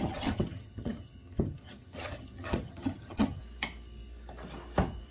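Flat-screen TV being fitted onto a wall-mount bracket: scraping and rubbing against the mount and wall, with a few sharp knocks, the loudest about a second in and again near the end.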